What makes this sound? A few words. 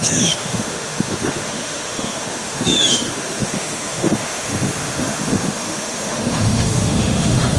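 bird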